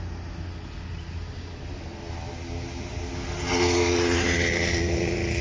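A motor vehicle passing on the road: its engine and tyre noise swell to a peak about three and a half to four and a half seconds in, then fade away, over a steady low rumble.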